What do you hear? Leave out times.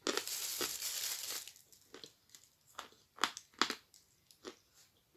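Crunching and chewing of a dry chunk of Akbulak edible chalk, bitten off close to the microphone.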